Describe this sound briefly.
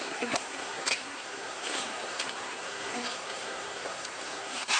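Hand saw cutting wood in fast, even back-and-forth strokes, in two spells.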